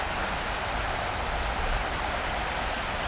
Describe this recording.
At the small mill stream nearby a road bridge. The sound of the constant flowing water while some cars cross the bridge. Enscherange, kleiner Bach bei der Brücke, An dem kleinen Mühlenbach neben der Straßenbrücke. Das Geräusch von ständig fließendem Wasser während einige Autos die Brücke überqueren. Enscherange, petit ruisseau à la hauteur d'un pont, Sur le petit ruisseau du moulin à la hauteur d’un pont routier. Le bruit de l’eau qui s’écoule de manière continue pendant que quelques voitures franchissent le pont.